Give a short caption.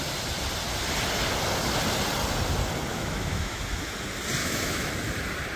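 Small waves breaking and washing up a shingle beach.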